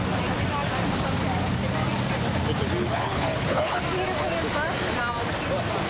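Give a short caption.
Police motorcycle engine running steadily at idle, a low hum, under the talk of a crowd of onlookers.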